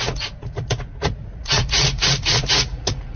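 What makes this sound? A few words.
screws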